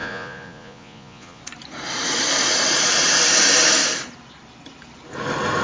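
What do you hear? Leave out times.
Slow, deep breaths taken close to the microphone.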